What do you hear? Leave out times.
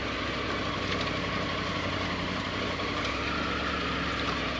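Dual-sport motorcycle engine running under way, its revs rising and falling with the throttle.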